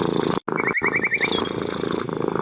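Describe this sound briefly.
Cat purring steadily in an even pulsing rhythm, with small birds chirping.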